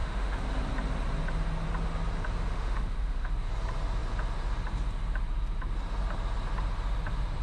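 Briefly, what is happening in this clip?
Heavy truck's diesel engine heard from inside the cab, a steady low rumble as the 2023 Kenworth T680 creeps through a parking maneuver, with a faint, evenly spaced ticking over it.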